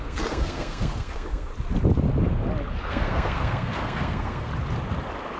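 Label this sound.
ocean waves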